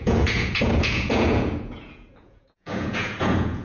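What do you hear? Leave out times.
Claw hammer driving nails into short timber blocks.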